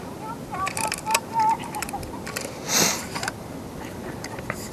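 Soft clicks and taps of a medium format film insert being handled and turned over, with a brief rustle about three seconds in.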